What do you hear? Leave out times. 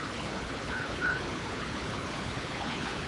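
Steady rushing background noise of a street.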